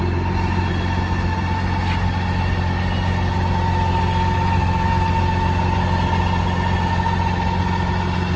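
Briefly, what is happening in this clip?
BMW K1600 GTL's inline-six engine idling steadily, with a constant hum and a whine that holds one pitch.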